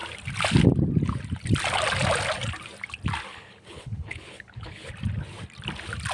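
Hands swishing and squeezing grated potato shreds in a bowl of water, splashing and dripping as handfuls are lifted into a second bowl of fresh water for rinsing. The splashing is loudest between about a half and two and a half seconds in, and again near the end.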